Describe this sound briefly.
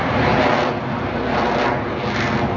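F-22 Raptor's twin Pratt & Whitney F119 turbofans during a slow, high-angle-of-attack pass: loud jet noise that sweeps in pitch as the jet passes.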